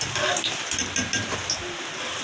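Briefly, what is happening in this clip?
Akara bean cakes deep-frying in hot oil, a steady sizzle with sharp crackles and pops. A wire skimmer clinks and scrapes against the metal pan as the cakes are scooped out.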